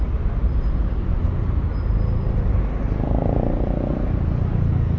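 City street traffic: a steady rumble of passing motor vehicles, with one passing a little louder about three seconds in.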